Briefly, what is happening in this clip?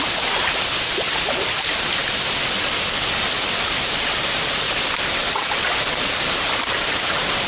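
Shallow sand-bottomed feeder creek running and trickling around fallen logs.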